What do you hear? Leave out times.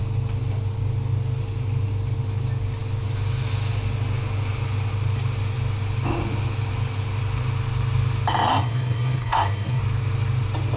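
Sliced spiny gourd (kakrol) tipped from a bowl into a steel wok of hot oil and spices.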